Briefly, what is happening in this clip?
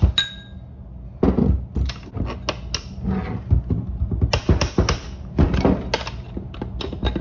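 Rapid, irregular metallic clicks and knocks as a steel drift pin pries and bangs at the latch and lid of a sealed steel military ammo can that is stuck shut. The strikes come in three bursts.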